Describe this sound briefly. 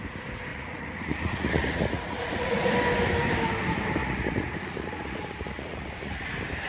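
A vehicle passing on a nearby road.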